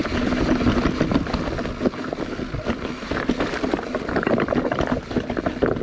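Bicycle riding down a rough, rocky trail: tyres crunching over stones with a steady run of clicks and rattles from the bike, and wind buffeting the microphone.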